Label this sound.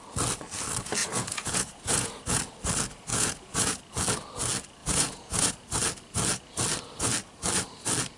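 hand rubbing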